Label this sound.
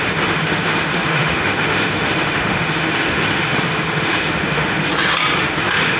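kitchen noise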